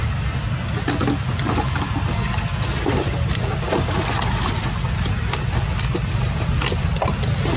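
Scattered light crackles and clicks from macaques moving and handling dry leaves and plastic, over a steady low rumble.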